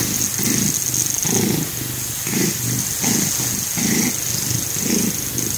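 Long-haired tabby cat purring faintly, the low rumble swelling and fading with each breath, a little more than once a second.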